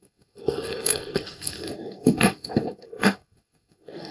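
Close-up handling noise from fitting a small part onto a watch movement held in a movement holder: soft rustling with a few sharp clicks, two about halfway through and one more a second later.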